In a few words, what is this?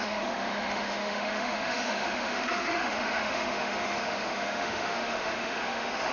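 RC truck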